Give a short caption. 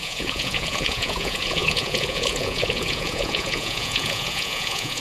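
Underwater ambience through a camera's waterproof housing.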